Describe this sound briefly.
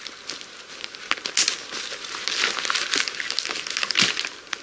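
Hand saw cutting through a fallen dry log with steady back-and-forth rasping strokes. It comes in several bouts.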